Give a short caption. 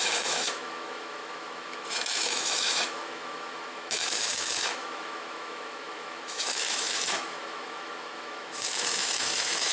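Stick (arc) welding.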